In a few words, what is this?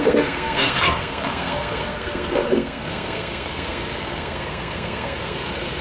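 pouring liquid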